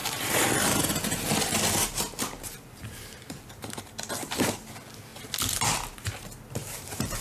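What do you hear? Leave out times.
A utility knife slitting the packing tape on a corrugated cardboard case, with tape tearing and cardboard scraping.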